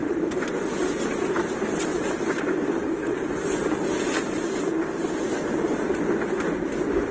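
Steady low cabin noise of a car: road and engine noise heard from inside the vehicle, constant throughout with no change.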